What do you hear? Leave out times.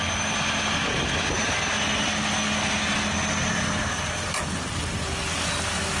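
Caterpillar 320B excavator's diesel engine running steadily under load as it digs and loads, with a steady high whine from its hydraulics.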